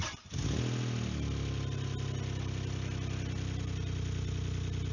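Saab 900 SE's V6 engine cranked by the starter for about half a second, then catching, flaring up and dropping back within a second into a steady idle. This is the first start of the newly swapped-in engine.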